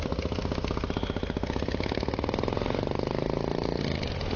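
Motorcycle engine running with a rapid, even firing beat; its pitch drops near the end as the engine slows.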